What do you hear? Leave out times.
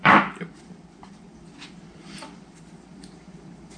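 Small clicks and ticks of a screwdriver and the parts of a spinning reel being handled.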